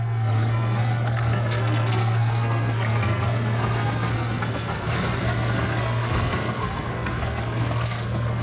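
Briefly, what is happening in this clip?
Komatsu D31 crawler bulldozer working under load as it pushes soil and rock: the diesel engine runs with a steady low drone under continuous clattering from the machine.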